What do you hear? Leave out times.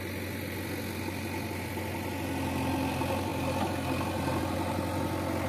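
JCB 3DX backhoe loader's diesel engine running steadily while it loads soil into a tractor trolley, with several sharp knocks as the bucket and clods of earth strike the metal trolley.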